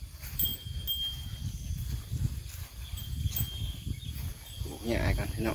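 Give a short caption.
Rustling and low rumbling in a grassy field among grazing cattle.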